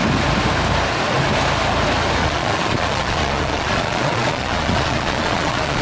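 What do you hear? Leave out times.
Small fishing boat under way: its engine running steadily, with water rushing and churning in the wake.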